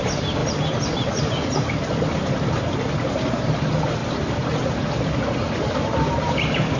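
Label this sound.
bird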